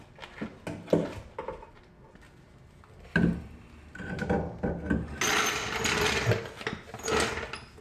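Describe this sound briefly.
Irregular metal clanks, knocks and scrapes of a stock Subaru WRX front strut assembly being worked into the wheel well and steering knuckle.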